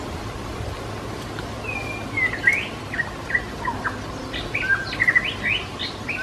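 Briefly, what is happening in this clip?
Small birds calling.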